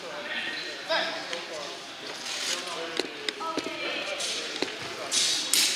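Voices in a large echoing hall with several sharp knocks in the middle, then a quick flurry of sharp strikes near the end, most likely steel rapier and dagger blades clashing as the fencers close.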